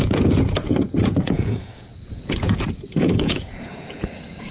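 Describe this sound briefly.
Rattling and clattering in a plastic fishing kayak as a freshly caught northern pike is handled.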